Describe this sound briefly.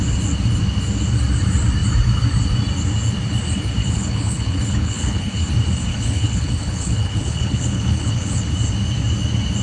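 Night insects calling steadily: a constant high trill with a faster pulsing chirp above it, over a low steady rumble.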